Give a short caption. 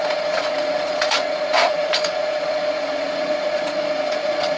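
Steel bracket plates handled and set against a steel welding table.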